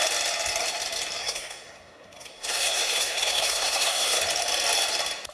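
Gantry-crane chain hoist running in two spells, with a pause of about a second between them, lowering a heavy cast-iron planer table.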